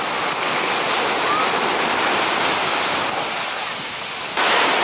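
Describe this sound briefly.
Sea surf breaking and washing up a sandy beach in slow, rising and falling surges, with wind on the microphone.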